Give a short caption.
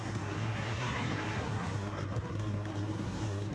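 Steady wind and road noise of a road bike ridden at speed, with a low hum underneath and passing car noise.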